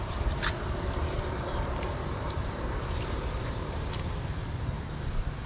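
Steady low rumble of outdoor background noise, with a few light clicks scattered through it.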